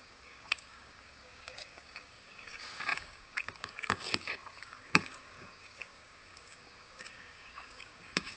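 Close-up eating sounds: a metal spoon and fork clicking and scraping in a plastic food container, and chewing of crispy pork belly with rice. The clicks come scattered, most of them bunched in the middle, the sharpest about four and a half seconds in and another near the end.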